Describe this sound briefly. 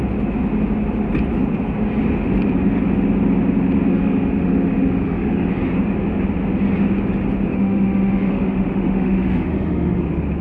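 Toyota Land Cruiser 70 heard from inside the cabin: a steady engine drone with road and tyre noise while cruising.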